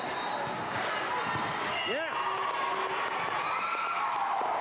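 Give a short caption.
Busy indoor volleyball hall: volleyballs being hit and bouncing on the floor again and again, short sneaker squeaks, and a steady babble of many voices, all echoing in a large hall.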